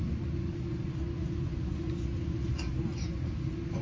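Steady low rumble of a moving vehicle heard from inside, with a constant low hum running through it.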